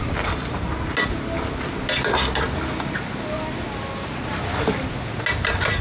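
Metal ladle clinking against a metal cooking pot while stirring a stew: one sharp clink about a second in, a quick run of clinks around two seconds, and another run near the end.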